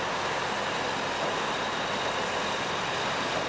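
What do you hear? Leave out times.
Heavy diesel excavator engine running steadily.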